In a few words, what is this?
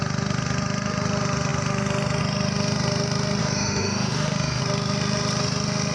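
lawn mower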